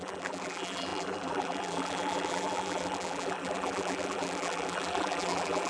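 A JR East E235 series electric train running into the station platform, with steady wheel-on-rail and running noise. A few brief high-pitched tones come about half a second in.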